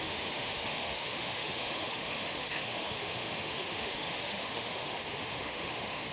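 Steady rush of a flowing river, with a few faint crackles from a wood campfire.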